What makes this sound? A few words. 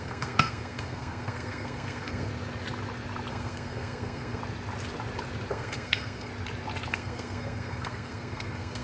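cooking pot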